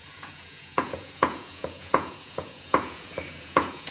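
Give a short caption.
Wooden rolling pin knocking and clicking against a wooden rolling board as paratha dough is rolled out.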